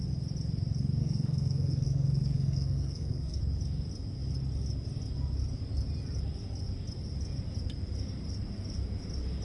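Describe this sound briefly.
A steady high-pitched trill that never lets up, over a low hum.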